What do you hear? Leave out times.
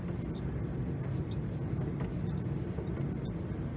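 Steady road and engine noise heard inside a moving car's cabin, with tyre hiss from the wet road.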